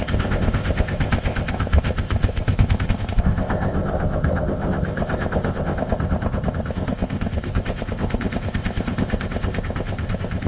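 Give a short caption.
Small fishing boat's engine running steadily, a continuous, even pulsing drone.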